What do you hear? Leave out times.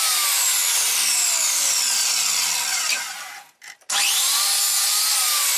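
Electric mitre saw running and cutting ash boards in two long, even runs.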